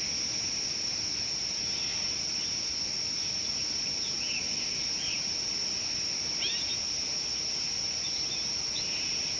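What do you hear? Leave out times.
Steady high-pitched insect drone, with many short bird chirps and calls scattered throughout.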